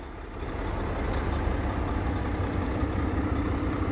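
Diesel engine of a 2015 Mack CXU613 semi truck idling steadily, a low rumble that grows a little louder about half a second in.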